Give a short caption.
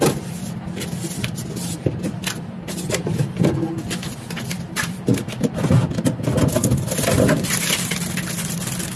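Plastic food containers and a plastic bag handled and set into a refrigerator's crisper drawer and shelves: irregular clicks, knocks and rustling, over a steady low hum.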